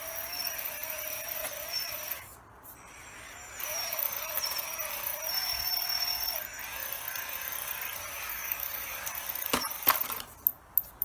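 Micro 1/24-scale RC rally car on a LEGO frame, its small electric motor and drivetrain whining as it drives, the pitch wavering with the throttle. The whine drops away for about a second and a half after two seconds, then returns. About ten seconds in come two sharp knocks as the car runs into a cardboard box, followed by a few light clicks.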